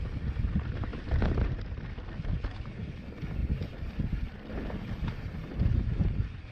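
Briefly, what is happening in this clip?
Mountain bike riding fast down a dirt singletrack: wind buffeting the microphone over the rumble of tyres on dirt, with frequent knocks and rattles from the bike over bumps.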